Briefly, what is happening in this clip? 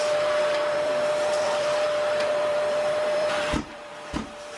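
Vacuum cleaner with a long hose and floor wand running on a rug, a steady whine over a rushing hiss.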